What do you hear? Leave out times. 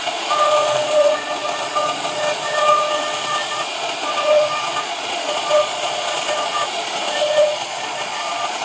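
CNC router spindle running with its carving bit cutting into a wooden board: a loud, steady hissing whine.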